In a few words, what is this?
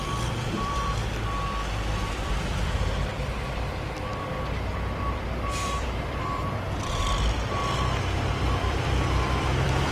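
truck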